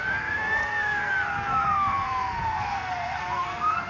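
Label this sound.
siren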